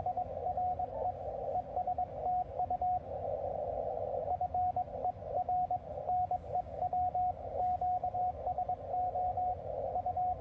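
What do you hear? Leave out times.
Morse code (CW) from an amateur HF transceiver: a single beep tone keyed on and off in quick dots and dashes, over band noise that swells and fades in the receiver's narrow passband.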